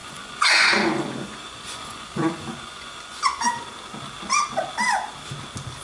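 Three-week-old Wäller puppies vocalising at play: one loud, sharp yelp about half a second in, then a string of short, high yips that fall in pitch in the second half.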